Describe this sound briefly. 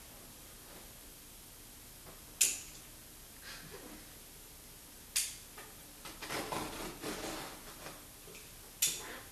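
Sharp clicks and knocks of a cardboard box and a small hand tool being handled on a glass-topped table.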